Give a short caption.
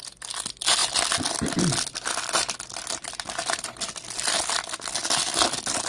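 Clear cellophane wrap being torn and peeled off a stack of Topps baseball cards from a hanger pack. It makes continuous crinkling and crackling.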